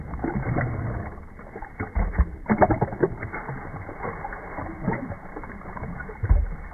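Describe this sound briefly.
Cane Corso lapping water from a drinking fountain's jet: irregular wet slurps and splashes of its tongue in the stream, with water spattering into the steel basin.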